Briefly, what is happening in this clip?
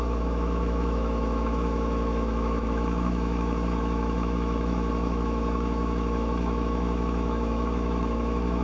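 Audi RS3's turbocharged five-cylinder engine cold-starting through its exhaust: it catches with a loud flare and settles into a steady high cold idle.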